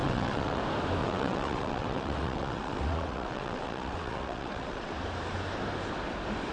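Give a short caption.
Small sea waves washing up on a sandy beach, swelling and easing in a steady hiss, with wind rumbling on the microphone.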